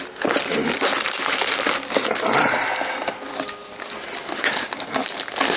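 Plastic packaging film crinkling and tearing as it is pulled off a small box by hand: a dense run of irregular crackles.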